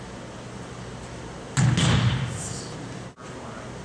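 A thrown football smacking into the receiver's hands: two quick impacts a quarter second apart about two seconds in, echoing in a large indoor hall.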